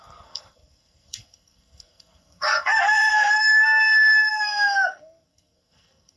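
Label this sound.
rooster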